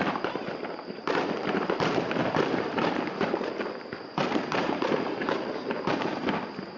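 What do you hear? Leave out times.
Starmine aerial fireworks display.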